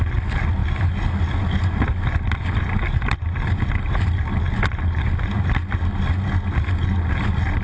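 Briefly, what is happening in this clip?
Steady low rumble of wind and road noise at a bicycle-mounted GoPro while riding, with the odd faint knock.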